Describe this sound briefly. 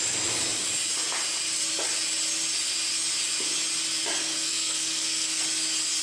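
Electric angle grinder cutting into steel, a continuous high whine and grinding hiss. Its tone shifts several times as the disc bites in and eases off.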